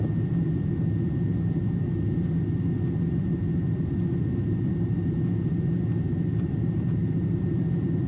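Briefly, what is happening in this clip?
Boeing 777-300 cabin noise in flight, heard from a window seat: a steady low rumble of the jet engines and airflow, with a thin constant whine running through it.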